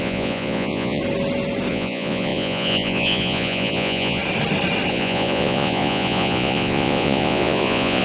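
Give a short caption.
MTR Kwun Tong Line electric train at the platform, a steady rumble and hum with one held tone from its running equipment.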